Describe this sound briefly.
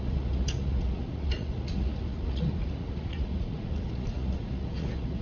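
Eating a boiled prawn by hand: irregular small wet clicks and smacks of lips and teeth as the head is sucked and the shell bitten, over a steady low hum.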